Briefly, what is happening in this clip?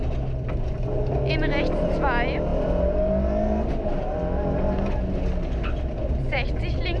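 Suzuki Swift Sport rally car engine heard from inside the caged cabin, driven hard on a stage. The revs climb and drop repeatedly through gear changes and lifts.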